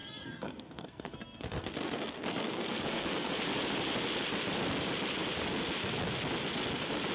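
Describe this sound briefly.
Fireworks display: a few separate shell bursts.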